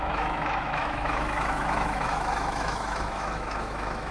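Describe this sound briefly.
Off-road vehicle's engine running steadily as it drives into the mud hole.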